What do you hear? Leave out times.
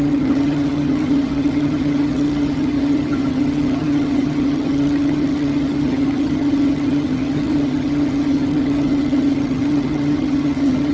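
Jet airliner cabin noise from inside the passenger cabin: a steady engine and airflow hum with one constant low tone, unchanging in level.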